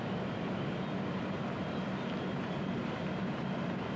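A steady low rumble with hiss underneath, unbroken and without distinct events.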